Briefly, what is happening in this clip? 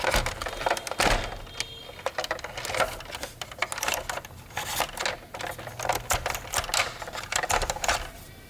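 Dense, irregular plastic clicking and rattling from a plastic toy fire engine being handled, coming in bursts with brief pauses.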